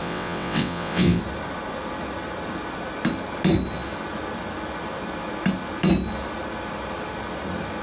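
Hammer striking a handled punch to drive the slug out of a hot steel bar over a steel block standing in for a pritchel hole. Three pairs of blows, each a light tap followed by a heavier blow with a short metallic ring.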